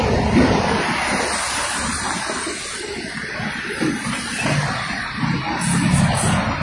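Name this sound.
traffic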